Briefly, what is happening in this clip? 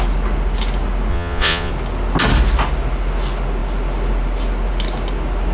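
Several short, sharp clicks at irregular intervals from clicking through menus on a laptop.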